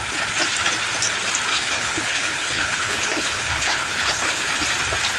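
Rain falling steadily: an even hiss with scattered small ticks of drops.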